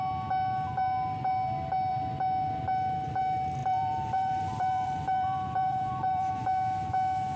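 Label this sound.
train crossing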